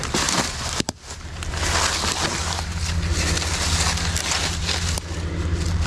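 A truck engine runs steadily at idle underneath, with close crackling and rustling over it and a sharp click about a second in.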